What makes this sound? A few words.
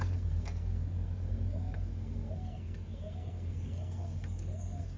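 bird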